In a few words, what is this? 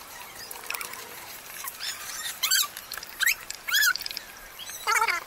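animal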